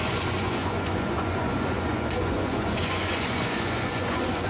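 Hot oil sizzling in a frying pan as spoonfuls of vegetable fritter batter (bakwan) are dropped in to fry, the hiss swelling near the start and again about three seconds in, with small crackles.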